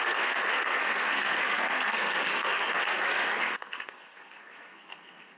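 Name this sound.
applause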